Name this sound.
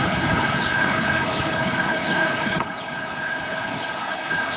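jet turbine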